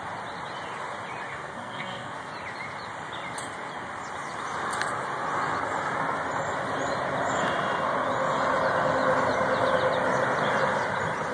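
Small birds chirping now and then over steady outdoor background noise, which grows louder about halfway through.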